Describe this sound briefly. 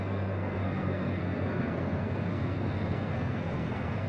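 Antonov An-22's four turboprop engines with contra-rotating propellers running as the aircraft rolls on a dirt strip: a loud, steady propeller drone of low tones over a rushing hiss.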